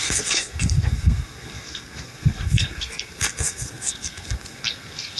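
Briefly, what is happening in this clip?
Handling noise from a handheld phone: faint, irregular clicks, scrapes and rustles, with a few soft low thumps.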